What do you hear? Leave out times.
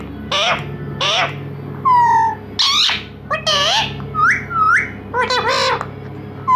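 Indian ringneck parakeet calling repeatedly: about a dozen short squawks and whistled chirps, some gliding up and some dropping in pitch.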